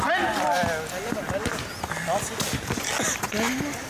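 Football being kicked on an artificial-turf pitch: a scatter of short, sharp thuds of the ball among players' shouts.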